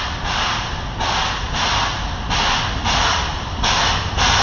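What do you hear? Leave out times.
C2 class 0-8-0 narrow-gauge steam locomotive approaching with a loaded coal train.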